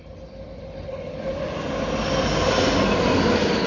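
G gauge model passenger train running on the track, its rumble, wheel noise and a steady hum growing louder as it comes onto the trestle bridge. A brief hiss sounds right at the end.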